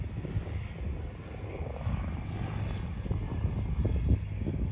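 Wind buffeting the microphone outdoors: an uneven, gusty low rumble over a steady background hiss.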